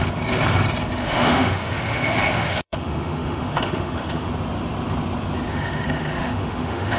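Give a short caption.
Wood lathe running while a hand-held chisel cuts a spinning wooden spindle: a steady motor sound with the shifting scrape of the tool on the wood.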